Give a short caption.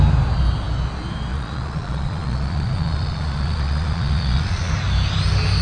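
Wind buffeting the microphone, with the thin high whine of the Helicute H818HW quadcopter's motors, its pitch rising and falling as the throttle changes.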